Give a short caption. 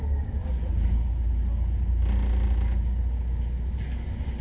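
City bus slowing to a stop.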